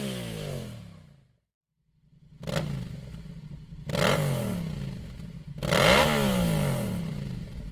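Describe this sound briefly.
Yamaha Tenere 700's 689 cc parallel-twin engine revved in short, sharp throttle blips at standstill through a Dominator HP1 aftermarket exhaust. Each blip rises quickly in pitch and falls back toward idle.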